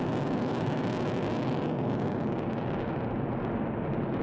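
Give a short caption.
F-22 Raptor's twin jet engines roaring as the fighter flies overhead, the pitch of the roar sweeping as it passes.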